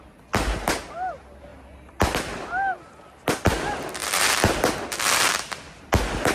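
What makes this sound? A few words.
fireworks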